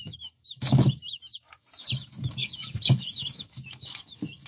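Two-week-old chicks, ISA Browns and mixed colored-egg layers, peeping steadily with many short chirps. A sharp knock comes about a second in, with a few lighter ones later, over a low steady hum.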